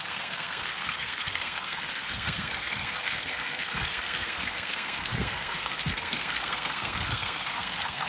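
Water trickling steadily into a koi pond, a continuous splashing hiss. Several soft low thumps are scattered through it.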